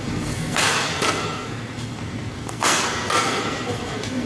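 Sharp cracks with a short echo, coming in pairs about half a second apart, one pair about every two seconds.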